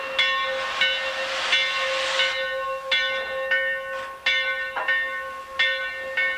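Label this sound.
locomotive bell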